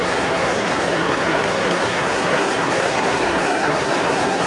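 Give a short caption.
Alco WDM3A diesel locomotive running at speed, heard from its outside walkway. Its 16-cylinder ALCO 251 engine and its wheels on the rails make a loud, steady din with no let-up.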